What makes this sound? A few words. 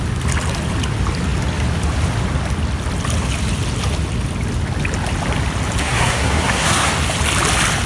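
waves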